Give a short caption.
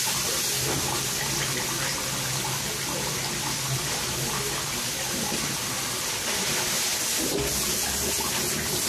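Stir-frying in a carbon-steel wok: a steady sizzle of noodles, bok choy and meat frying over the flame, swelling louder when the food is tossed.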